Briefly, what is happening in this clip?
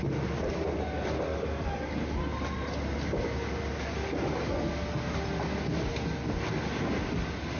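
A fishing boat's engine running with a steady low drone, under irregular knocks and clatter of fish and plastic tubs being handled during unloading, with scattered voices.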